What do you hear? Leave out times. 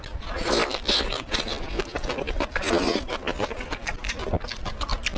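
Close-miked eating sounds: wet chewing and biting of spicy grilled skewered meat and vegetables, crackly with many quick clicks. Plastic gloves rustle as the food is pulled apart.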